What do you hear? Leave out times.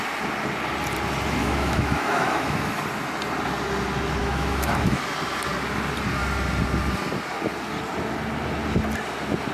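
Caterpillar 320CL long-reach excavator's diesel engine running as it works, with a low rumble that drops away and comes back several times. A few short knocks sound over it.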